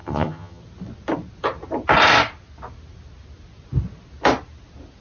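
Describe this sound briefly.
Light clicks and knocks of toys and wooden blocks being picked up and set down on a wooden sideboard, a dozen or so scattered taps.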